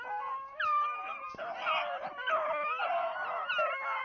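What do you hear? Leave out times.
A pack of beagles baying and howling as they run a rabbit's track.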